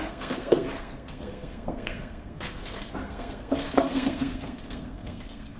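A spatula scraping and tapping against a stainless steel mixing bowl while marshmallow mass is scooped out. Scattered short clicks and knocks, busiest about half a second in and again about three and a half seconds in.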